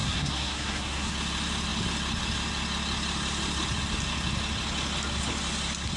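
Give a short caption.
Military cargo truck's diesel engine idling steadily, with a few sharp knocks and clacks over it.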